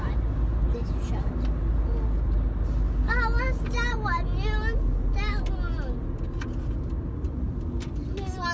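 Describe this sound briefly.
Steady low road and engine rumble inside a moving car.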